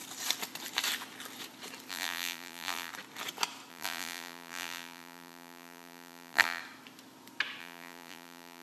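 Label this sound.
candy wrapper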